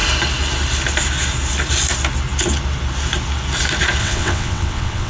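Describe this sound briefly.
Steady low hum with scattered soft clicks and rustles in a small room.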